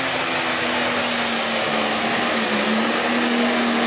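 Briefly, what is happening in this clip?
Pro stock pulling tractor's turbocharged diesel engine running flat out under heavy load while pulling the sled.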